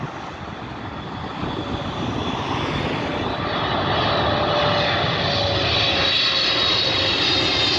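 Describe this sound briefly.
Airbus A350-941 airliner with Rolls-Royce Trent XWB engines passing low overhead on final approach.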